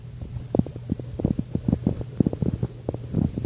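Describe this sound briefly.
A steady low hum under irregular low rumbling knocks.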